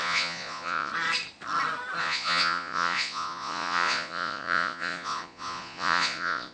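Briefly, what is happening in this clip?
A flock of barnacle geese calling.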